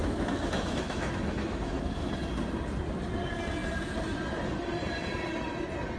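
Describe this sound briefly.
Empty coal hopper cars of a freight train rolling past close by: a steady rumble of steel wheels on rail with squealing, wavering wheel tones.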